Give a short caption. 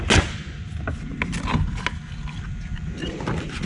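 Clicks and knocks of handling.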